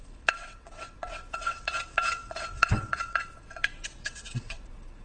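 A spatula scraping and tapping sautéed green beans out of a stainless steel saucepan into a stainless steel lunch box: a quick run of clinks with a ringing metallic tone, and a dull knock about three seconds in. The clinking stops about four seconds in.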